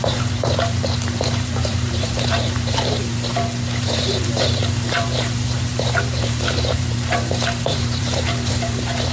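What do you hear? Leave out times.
Wooden spoon stirring and scraping a spice paste frying in a metal wok, with many small clicks over a quiet sizzle and a steady low hum.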